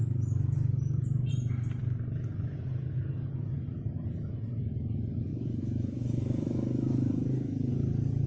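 An engine running steadily: a low rumble that swells and eases a little, and drops slightly near the end.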